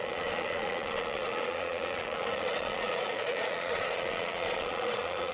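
Handheld hair dryer blowing steadily on its low setting: an even rush of air with a steady hum underneath.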